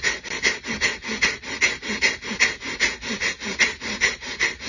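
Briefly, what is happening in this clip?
Kapalbhati breathing.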